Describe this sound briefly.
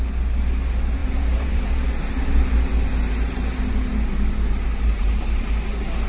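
A steady low rumble with a faint hum over it.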